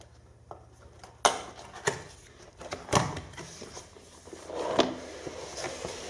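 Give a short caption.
Cardboard packaging being opened and handled: about half a dozen scattered knocks and scrapes of card on card.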